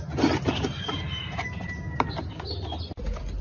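Dirt-caked plastic radio cassette player handled and shifted on a wooden workbench, with a few light knocks. Faint high whistled tones sound in the background.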